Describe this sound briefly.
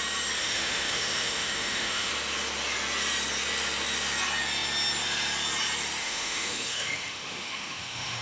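A steady engine hum.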